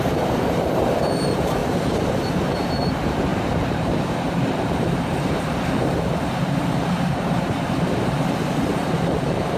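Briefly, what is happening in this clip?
Liebherr 974 hydraulic crawler excavator working: its diesel engine running steadily under load while the bucket digs soil and swings.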